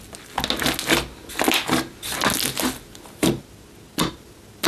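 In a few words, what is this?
slime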